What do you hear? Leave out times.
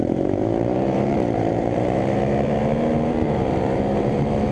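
Pit bike engine ridden hard.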